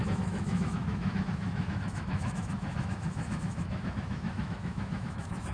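Distant steam-hauled passenger train running past, a steady low rumble that slowly fades as it draws away.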